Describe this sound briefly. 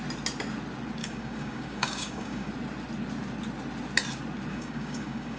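Metal cutlery clinking on a plate, a few separate sharp clinks spread out, over a steady low hum.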